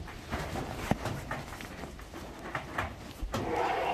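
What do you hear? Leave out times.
Heavy rain drumming on a hut's tin roof, a dense patter of small hits heard from inside the hut.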